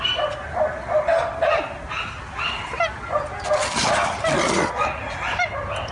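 Dog giving rapid short, high yipping barks, about two or three a second: play barking while inviting another dog to play. There is a rougher, louder burst about three and a half seconds in.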